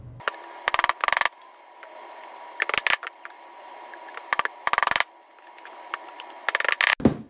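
Red polyurethane bushings creaking in several short bursts as they are forced by hand and with a mallet into the bushing bores of a steel Total Chaos upper control arm.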